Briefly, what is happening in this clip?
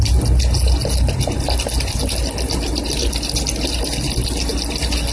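Fruit punch poured in a stream from a plastic jug into a plastic drink cooler full of cut fruit, splashing steadily.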